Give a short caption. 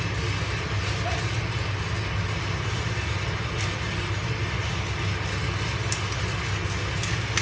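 A steady, low engine drone of tree-crew machinery running, with a few faint clicks and knocks over it.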